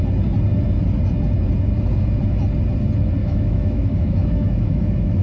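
Airliner cabin noise during the takeoff roll: the jet engines running at high power, a loud steady low rumble with a steady whine above it as the plane speeds down the runway.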